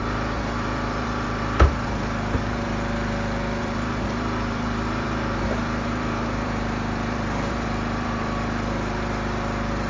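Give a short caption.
Huskee 35-ton gas log splitter's engine running steadily, its note sagging briefly several times as the wedge works through the ash blocks. Four sharp thuds stand out above it as split firewood pieces land in the pickup bed.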